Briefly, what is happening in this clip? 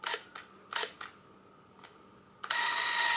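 Braun Nizo 561 Macro Super 8 camera being handled: sharp clicks from its door and controls.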